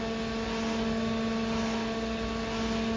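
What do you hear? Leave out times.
High-speed pantograph test rig running, a steady machine hum with a fixed pitched whine and a faint regular pulsing.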